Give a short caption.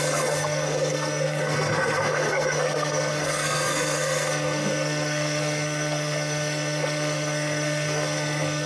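Scuba diver breathing through a regulator underwater.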